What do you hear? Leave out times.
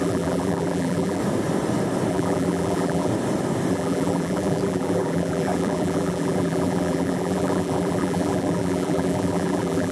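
Steady in-flight cockpit noise of an Eclipse 500 light jet: the rush of airflow and the hum of its twin Pratt & Whitney PW610F turbofans.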